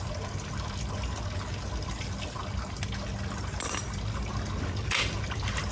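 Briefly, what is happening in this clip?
Aerosol spray cleaner hissing in a series of bursts as a carburetor is cleaned: several quick squirts.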